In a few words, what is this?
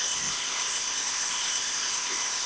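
blower fan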